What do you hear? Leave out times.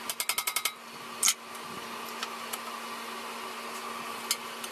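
Ratchet wrench clicking in several quick runs as a nut on the cutter's spring bolt is turned, with a few single metal knocks, over a steady mechanical hum.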